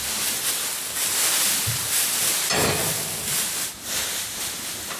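Pitchfork tossing straw bedding in a horse stall: rustling swishes of dry straw, with one sharp knock about halfway through.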